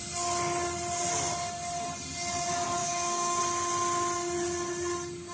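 Stone CNC router spindle running while it engraves marble: a steady high whine with a hiss over it. The whine drops out briefly just after the start and again about five seconds in.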